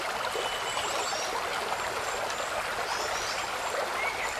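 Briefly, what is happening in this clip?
Stream water flowing and splashing over rocks in a steady rush, with occasional short high chirps.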